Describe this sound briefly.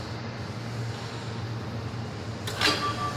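Electromagnetic brake set to a 3 mm air gap, with a steady low hum.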